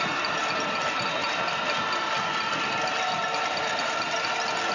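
Dense, continuous metallic clatter of many pots and pans being banged by a protesting crowd in a cacerolazo.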